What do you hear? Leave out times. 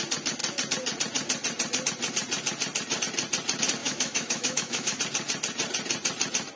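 Fast, continuous typing on a typewriter keyboard.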